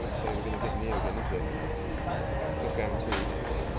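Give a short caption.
Busy rally service bay: a steady low hum under indistinct chatter.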